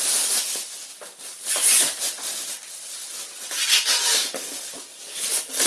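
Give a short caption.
Crinkly rustling of packaging being handled, coming in several bursts with a few light knocks among them.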